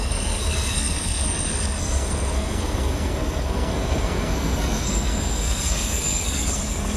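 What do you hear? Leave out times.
Freight train of loaded autorack cars rolling by: a steady low rumble of steel wheels on the rails, with thin high-pitched wheel squeals coming and going.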